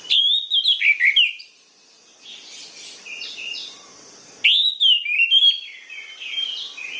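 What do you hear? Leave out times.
Orange-headed thrush singing.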